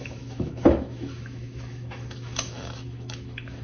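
Rigid cardboard laptop box being handled: a sharp knock about a second in as the lid comes off and is set down, with a lighter knock just before it and a faint tap later, over a low steady hum.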